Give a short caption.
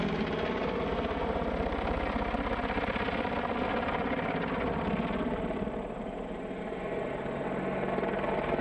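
AH-64D Apache Longbow attack helicopter flying past, the steady beat of its rotor and the whine of its twin turboshaft engines. The pitch sweeps down as the helicopter passes, several times over, with sudden jumps between passes.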